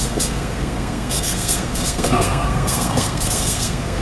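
Felt-tip marker writing on a whiteboard: several groups of short, quiet scratchy strokes as letters are written out one after another.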